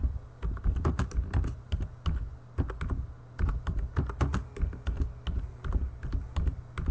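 Typing on a computer keyboard: an uneven, rapid run of keystroke clicks, over a steady low hum.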